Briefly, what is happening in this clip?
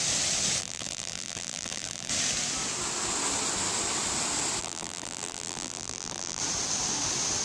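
Water cascading over a granite block wall as a small waterfall: a steady, loud rush.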